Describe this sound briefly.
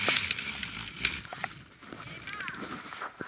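Zip line trolley pulleys running along the steel cable at speed: a loud steady whizz with a high whine, and lower tones that fall in pitch as the rider slows.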